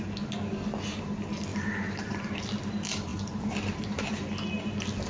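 Wet squelching of rice and curry being mixed and kneaded by hand on a stainless steel plate, with a few sharp clicks of fingers against the metal. A steady low hum runs underneath.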